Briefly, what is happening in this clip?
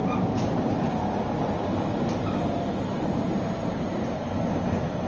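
JR Kyushu 815 series electric multiple unit running, heard from inside the car: the whine of its Hitachi IGBT-VVVF inverter and traction motors slides steadily down in pitch as the train slows, over the rumble of the wheels and scattered clicks from rail joints.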